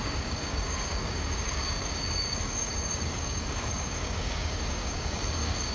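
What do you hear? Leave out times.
ALCO DL500C diesel-electric locomotive's V12 engine running as it pulls away.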